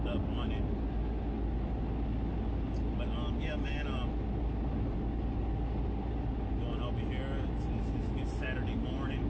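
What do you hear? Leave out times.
Steady road and engine noise inside a car cabin at highway speed, with a man's voice talking over it.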